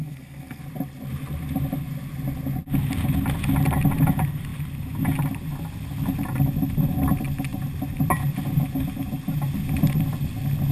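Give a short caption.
Water rushing along the hull of a Laser II sailing dinghy moving fast under sail, mixed with wind buffeting the camera housing.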